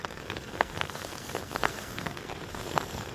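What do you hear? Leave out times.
Steady rain falling on the tent, heard from inside: a dense, even patter of drops on the fabric.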